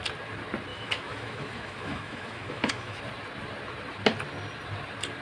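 Eating sounds of a person eating rice and pork fry by hand: a handful of sharp, scattered mouth clicks and smacks over a steady hiss, the loudest about three and a half seconds in.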